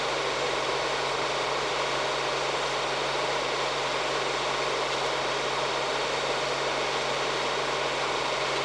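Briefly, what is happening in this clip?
Homemade 300-watt heat gun running steadily, its fan pushing air through the nichrome heater and out of the nozzle: an even airy rush with a low hum beneath it.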